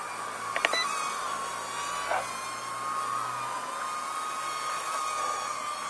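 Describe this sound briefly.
Hubsan H111D nano quadcopter in flight: its motors and propellers give a steady high whine that wavers slightly in pitch as the throttle changes, over a hiss.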